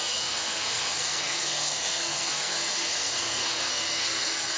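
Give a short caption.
DEWALT plunge-cut track saw running and cutting plywood along its guide rail, with its dust extraction hose attached; heard as a steady, faint high hiss.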